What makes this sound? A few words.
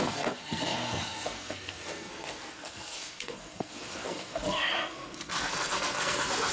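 diesel engine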